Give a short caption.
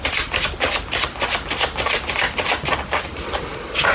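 A deck of tarot cards being shuffled by hand.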